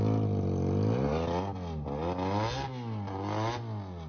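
Benelli TNT 300 parallel-twin motorcycle engine revved through a loud aftermarket exhaust with two silencers. The pitch rises and falls several times as the throttle is blipped, then drops away near the end.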